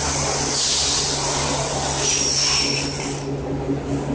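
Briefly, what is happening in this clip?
Electric drive of an automatic aluminium suspension folding gate running as the leaves unfold and close.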